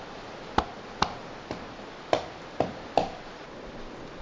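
Jackfruit seeds being cracked by striking them with a coconut held in the hand: about seven sharp knocks in the first three seconds, one of them fainter, then they stop.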